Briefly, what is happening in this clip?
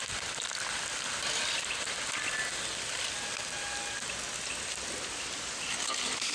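Masala-coated raw banana strips deep-frying in hot oil in an iron kadai, sizzling with a dense crackle of small pops.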